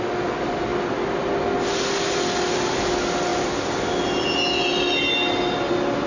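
Seoul Metro Line 2 electric subway train pulling away from the platform. A steady hum runs throughout, a sudden loud hiss starts about one and a half seconds in, and high-pitched squealing tones come in near the end.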